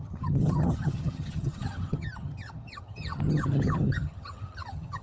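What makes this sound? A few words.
puppy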